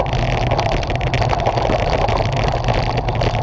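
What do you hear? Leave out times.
Steady rush of wind over a handlebar-mounted camera's microphone, mixed with the continuous rumble and rattle of road-bike tyres rolling over cobblestones.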